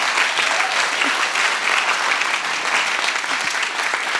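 Audience applauding: many hands clapping at a steady level, starting abruptly.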